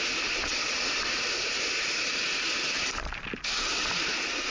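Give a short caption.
Snowboard or skis sliding over icy, slushy spring snow while snowkiting.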